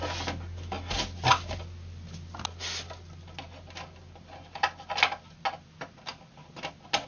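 Irregular light clicks and taps of hard plastic as a Tamiya Scania 770S model truck cab is handled, turned over and pressed on by hand, with a dozen or so small knocks spread unevenly.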